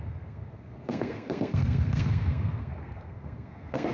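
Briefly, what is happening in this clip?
Fireworks display.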